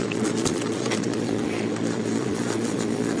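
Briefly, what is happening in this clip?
Monteverde Invincia ballpoint pen writing on paper: faint, light scratching of the ball tip in short strokes, the pen gliding smoothly without being pressed hard. A steady low hum runs underneath.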